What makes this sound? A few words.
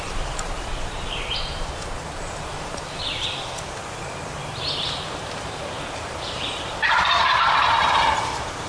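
turkey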